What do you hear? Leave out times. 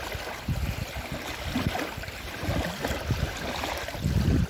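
Small lake waves lapping and splashing onto a paved boat ramp at the shoreline, swelling and easing irregularly in loudness.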